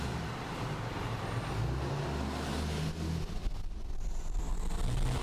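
Cummins inline-six turbodiesel pickup with an aftermarket stack exhaust, running steadily and then going to hard throttle about three seconds in. The exhaust gets much louder and a faint high whine rises above it, all in a tunnel that the exhaust is meant to be heard in.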